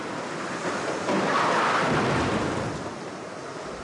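Race noise in an indoor kart arena: a steady rushing roar that swells sharply about a second in and eases off by three seconds.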